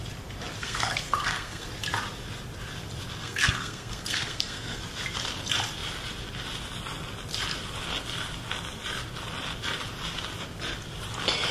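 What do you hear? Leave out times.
Soft, intermittent wet sounds of hair being washed: short sloshes, drips and swishes of water and hands working through wet hair.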